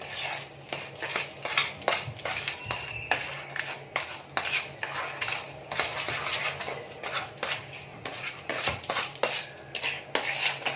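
A fork mashing ripe bananas and sugar in a bowl, with quick, irregular faint clicks and scrapes against the bowl over a low steady hum.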